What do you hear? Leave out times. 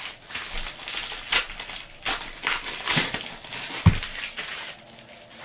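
Foil trading-card pack wrappers crinkling and crumpling as packs are opened and cards are handled and shuffled.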